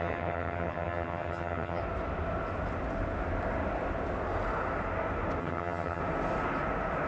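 Boeing 777 freighter's twin turbofan engines running steadily as the jet rolls along the runway: a constant rumble with a steady two-tone whine.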